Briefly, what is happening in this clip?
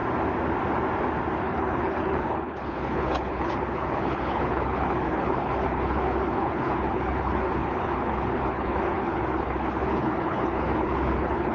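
Steady in-flight cabin noise of a Boeing 757-200: a constant rush of airflow and engine noise with a low rumble.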